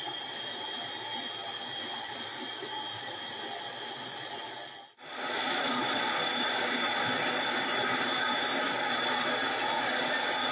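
A steady hiss of water running from a kitchen tap into the sink, with a faint high whine under it. It cuts out for an instant about five seconds in and comes back louder.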